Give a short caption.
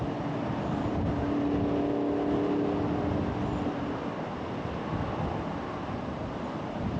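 Water rushing steadily from a fire hydrant sheared off by a car, still running at full flow before the valve is shut.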